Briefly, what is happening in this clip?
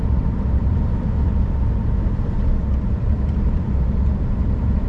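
Scania R440 truck on the move, its inline-six diesel engine running with a steady low drone and a thin, steady whine above it.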